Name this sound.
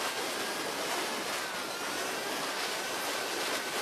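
wind noise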